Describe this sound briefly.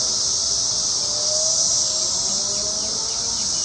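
Steady, high-pitched drone of a cicada chorus in the trees.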